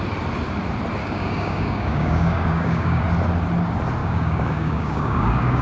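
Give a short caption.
Motor vehicle engine running with a steady wash of road noise.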